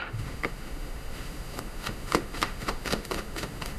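A deck of tarot cards being handled: an irregular run of light clicks as the cards move against each other.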